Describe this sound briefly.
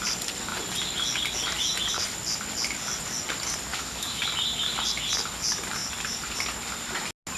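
Golden-bellied gerygone singing.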